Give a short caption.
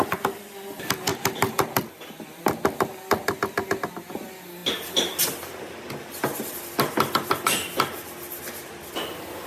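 Wooden mallet tapping thin wooden slats down into slots cut in a board.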